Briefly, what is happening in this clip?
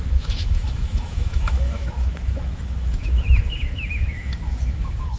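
Birds chirping in short falling calls, a few at a time, over a steady low rumble.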